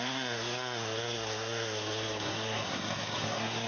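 Massey Ferguson 2640 pulling tractor's diesel engine running flat out at steady high revs while dragging the weight sled down the pulling track.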